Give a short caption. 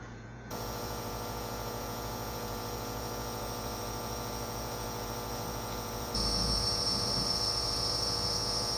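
Sesemed mini compressor nebulizer running: its small electric compressor gives a steady buzzing hum.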